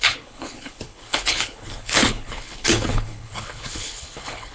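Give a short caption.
Cardboard box being opened by hand: packing tape ripped off in rasping pulls, with the cardboard flaps scraping and irregular knocks and taps as the box is handled.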